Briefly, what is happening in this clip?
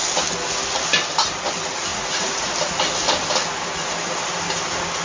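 Mashed salted egg and shredded garlic sprouts sizzling in sesame oil in a wok while being stir-fried. A spatula scrapes and clicks against the pan several times.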